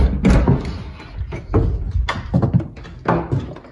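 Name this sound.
footsteps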